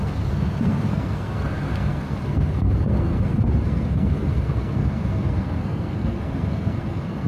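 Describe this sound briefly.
Distant aerial firework shells bursting: several booms at irregular intervals.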